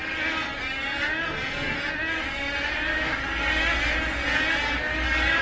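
Wood storks calling, many overlapping wavering calls in a continuous din, with a low rumble joining underneath about three seconds in.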